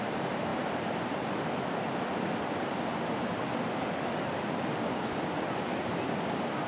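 Steady rush of fast-flowing river water running over rapids, an even noise that holds constant throughout.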